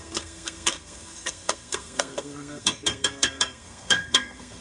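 Chopped onion sautéing and sizzling in oil in a large aluminium pot, stirred with a spoon that scrapes and knocks against the pot. A quick run of knocks comes about three seconds in, and another pair a second later.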